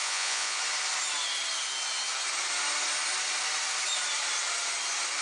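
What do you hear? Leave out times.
Table saw running and cutting fir boards of a corner shelf as the piece is pushed across the blade. The saw noise is loud and steady.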